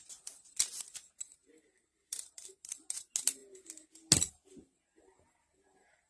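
A small plastic electrical switch being handled: a quick run of sharp clicks, then one heavier knock as it is set down on the table about four seconds in, followed by a few fainter clicks.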